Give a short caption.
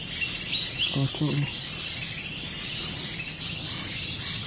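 Forest ambience.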